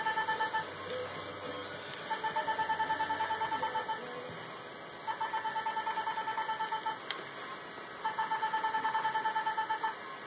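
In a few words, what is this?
ultrasound machine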